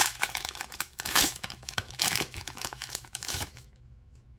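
Foil wrapper of a Pokémon card booster pack being torn open and crinkled in the hands: irregular bursts of crackling rustle that stop about three and a half seconds in.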